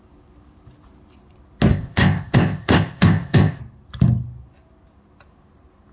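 Small hammer tapping a slotted steel roll pin into the base of a CZ Bren 2 folding charging handle. Seven quick, sharp strikes about three a second, starting about one and a half seconds in, the last after a slightly longer gap.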